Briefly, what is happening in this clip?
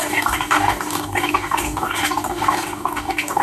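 Small homemade tabletop rock fountain running: a thin stream of water trickling and splashing down artificial rock into its basin, with fine drips throughout and a steady low hum underneath.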